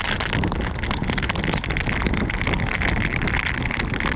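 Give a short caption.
Wind rushing over a GoPro's microphone on a bicycle racing along a rain-soaked road, mixed with the hiss of rain and tyre spray and scattered clicks.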